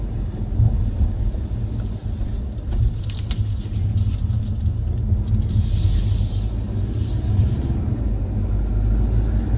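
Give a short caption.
Car driving on a road: a steady low rumble of engine and tyres, with several short bursts of hiss.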